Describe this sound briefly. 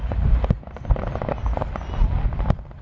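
Fireworks display.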